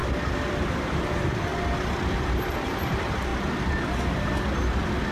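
Road traffic ambience at an airport terminal kerbside: a steady wash of vehicle noise with a low rumble.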